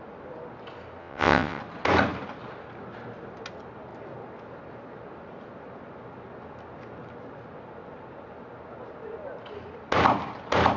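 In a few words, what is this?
shotgun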